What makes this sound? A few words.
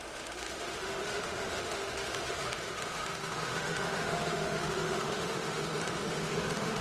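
diesel train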